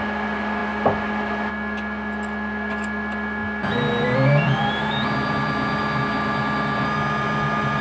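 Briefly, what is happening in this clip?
CNC milling machine running, its axis motors whining as the table moves.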